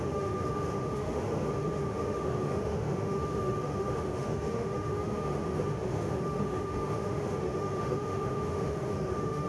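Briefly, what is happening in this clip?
Airliner cabin noise during descent: a steady roar of the jet engines and rushing air, with a constant thin high tone above it.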